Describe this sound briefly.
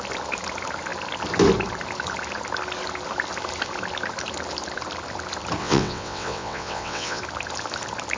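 Cream being added to chicken cooking in a karahi, over a steady sizzle from the pan.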